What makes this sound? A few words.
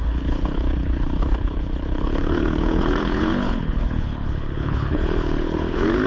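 dirt bike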